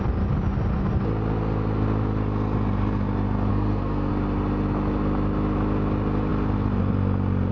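BMW F800GS parallel-twin motorcycle engine running at a steady pace over wind and tyre noise on a gravel road. About a second and a half in the engine note changes, then holds steady.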